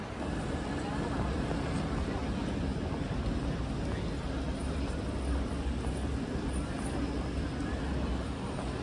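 Busy city street ambience: a steady low rumble, louder from about half a second in, with passers-by talking.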